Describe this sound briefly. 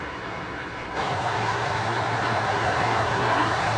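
Fire engine running steadily at a fire scene.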